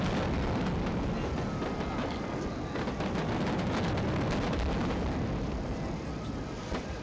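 Aerial firework shells bursting one after another, a loud, dense, continuous rumble of booms with sharp cracks and crackle through it.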